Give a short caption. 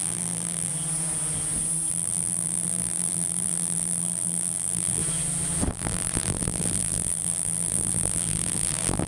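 Quadcopter drone's motors and propellers running, heard through the drone's own camera.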